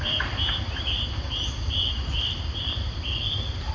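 Insects chirping: a short chirp repeating about two to three times a second over a steady high insect drone, with a low rumble underneath.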